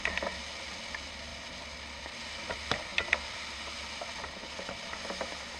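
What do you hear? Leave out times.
Flight variometer sounding its climb tone.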